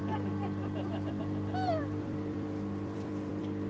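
Motorboat engine running steadily at cruising speed, a constant hum under the wash of the wake. A voice calls out briefly with a high, falling pitch about two seconds in.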